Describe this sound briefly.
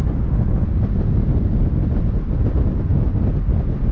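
Wind buffeting the microphone of a camera mounted on the roof of a moving car, a steady low rumble mixed with the car's road noise.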